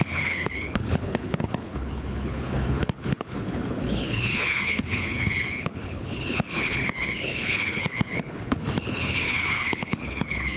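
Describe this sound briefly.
A fireworks display with aerial shells going off in quick succession: sharp bangs over a continuous booming rumble.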